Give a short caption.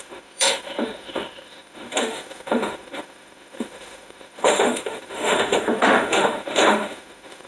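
Riding mower front wheel with new bearings being slid and worked onto its freshly wiped spindle shaft: scattered metal clicks and scraping.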